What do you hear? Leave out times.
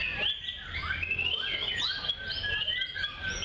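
White-rumped shamas (murai batu) singing in competition: a continuous, rapid stream of varied whistles, trills and chattering phrases, several caged birds overlapping, over a low background murmur.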